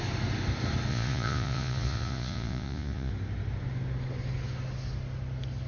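Steady low hum of an idling vehicle engine with general street noise, and some wind or handling rustle on the microphone.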